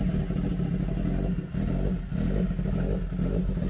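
Kawasaki Ninja ZX-10R's inline-four engine running loud through a full-system Arrow exhaust and being revved, with brief dips in level about one and a half and two seconds in.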